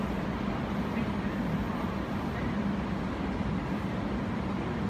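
Steady low rumble and hum of a Taiwan High Speed Rail train pulling out of the station, heard from a distance.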